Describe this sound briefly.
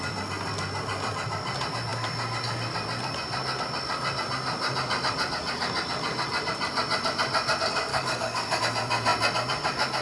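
1:24-scale model train running on its track.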